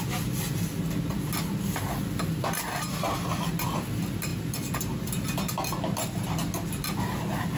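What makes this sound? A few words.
spatula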